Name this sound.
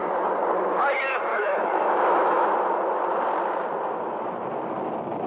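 rocket launch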